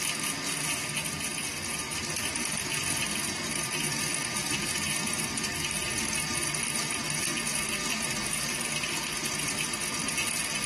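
Small balls in a volcano lamp's water tank tapping and clicking on the tank's base as they sink and are pushed back up: a faint, dense, uneven patter of ticks.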